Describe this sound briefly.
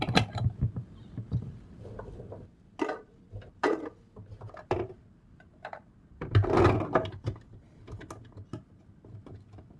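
Garlic cloves being sliced on a plastic mandoline slicer, the hand-guard holder pushed back and forth over the blade in spurts of quick rasping, clicking strokes.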